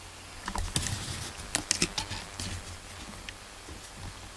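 Irregular light clicks and rustling of a handheld camera being handled and moved, starting about a second in, over a steady low hum.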